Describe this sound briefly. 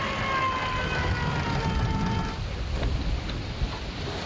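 Wind and water rushing past a sailing yacht under way downwind.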